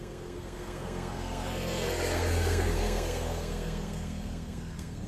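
A motor vehicle driving past. Engine and tyre noise swell to a peak about two and a half seconds in, then fade away.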